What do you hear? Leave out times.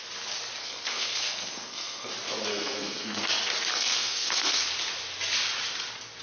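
Paper rustling as the pages of a Bible are leafed through at a pulpit to find a passage.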